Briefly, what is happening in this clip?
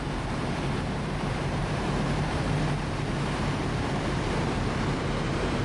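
Tugboat diesel engine running hard while pushing against a container ship's hull.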